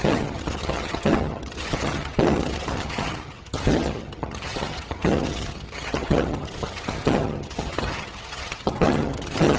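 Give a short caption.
Aerial fireworks going off overhead.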